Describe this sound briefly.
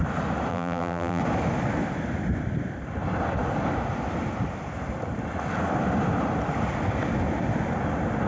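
Small sea waves breaking and washing up a sandy beach.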